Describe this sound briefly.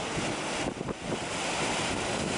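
Sea waves breaking and washing over a rocky shore, mixed with wind buffeting the microphone.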